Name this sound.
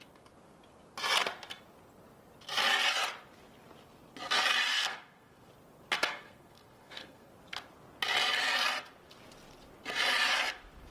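shovel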